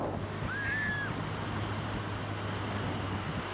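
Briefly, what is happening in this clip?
A vehicle engine runs while moving through slow city traffic.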